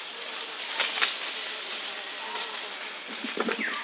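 Steady high-pitched insect drone, with a few clicks and rustles of dry leaves and a short falling squeak near the end.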